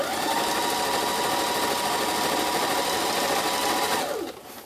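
Husqvarna Viking Emerald sewing machine running at a steady speed for about four seconds, stitching a long basting line at its longest stitch length, then slowing and stopping near the end.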